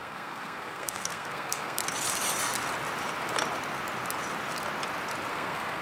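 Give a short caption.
Pile-driver lantern pole being driven into the ground.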